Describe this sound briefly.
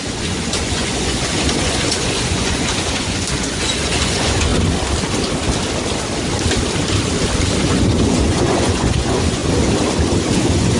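Heavy thunderstorm rain pouring steadily.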